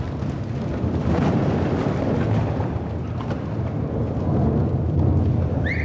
Bauabschnitt Antoniusschacht
Kurz vor dem Durchstich. Wir hören das malmen der Teilschnittmaschiene.
1987